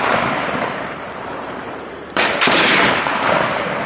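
Gunshots fired from a boat. A shot fired just before fades out at the start, and another goes off about two and a half seconds in: a sharp crack, then a louder boom that rolls away slowly.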